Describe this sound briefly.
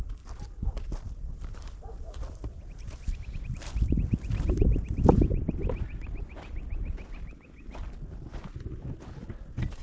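Footsteps crunching on stony, gravelly ground as people walk across a rocky hillside.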